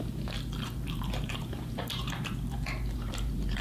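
Close-miked chewing of a mouthful of fish sandwich: irregular wet clicks and smacks from the mouth, over a steady low electrical hum.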